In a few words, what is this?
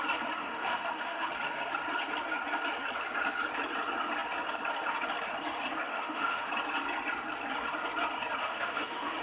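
lathe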